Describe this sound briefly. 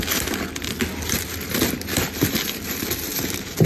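Bubble wrap around a parcel crinkling and crackling as it is handled and cut open with scissors. Irregular sharp snaps and rustles run throughout.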